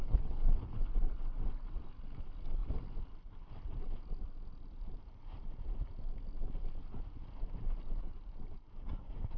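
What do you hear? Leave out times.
Wind buffeting an action camera's microphone as a mountain bike rides along a rough dirt singletrack. Knocks and rattles come through from the bike jolting over the bumpy trail.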